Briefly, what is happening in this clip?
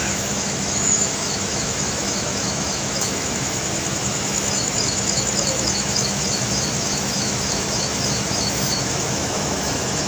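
Insects chirping in a high, fast-pulsing trill over the steady low hum and noise of a train moving slowly along the track.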